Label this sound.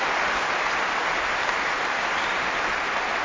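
applause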